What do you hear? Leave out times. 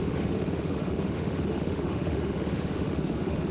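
Caterpillar C13 diesel engine of a NABI 416.15 transit bus running steadily, heard from inside the passenger cabin.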